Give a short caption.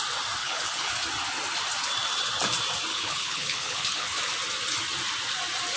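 Water running steadily with an even hiss.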